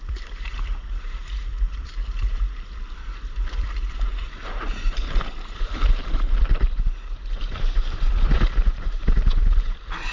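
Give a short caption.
Wind buffeting a camera microphone as a steady low rumble, over water lapping around a stand-up paddleboard on the sea.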